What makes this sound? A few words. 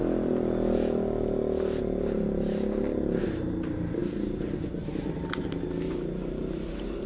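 broom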